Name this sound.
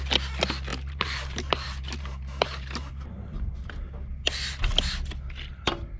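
spray bottle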